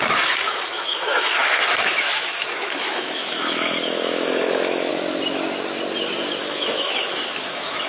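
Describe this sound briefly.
Steady high-pitched insect drone in a rural field, with scattered bird calls.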